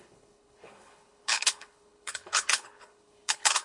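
Metallic clicking and clinking in three short clusters as hardware is worked on the terminals of LiFePO4 prismatic cells: nuts, bus bars and a ratcheting driver on the terminal studs.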